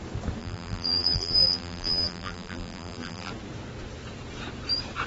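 A dog whimpering: a thin, high whine about a second in, a shorter one just after, and a brief one near the end.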